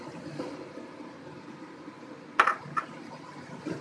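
Curry broth simmering in a wok, a steady bubbling hiss, with a sharp knock about two and a half seconds in and a smaller one just after.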